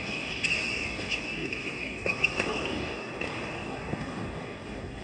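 Badminton rally: several sharp racket hits on the shuttlecock, spread about a second apart, with high squeaks of court shoes on the floor through the first two-thirds.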